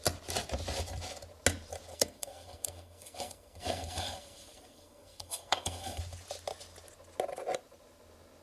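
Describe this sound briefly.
Hands working the foil seal off the neck of a plastic Mannol engine oil bottle.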